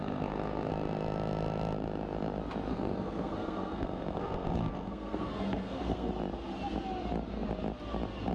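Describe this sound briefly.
BMW E92 M3's 4.0-litre V8 heard from inside the cabin under hard track driving: the engine's pitch rises in long sweeps as it pulls through the gears and drops back several times on braking and downshifts.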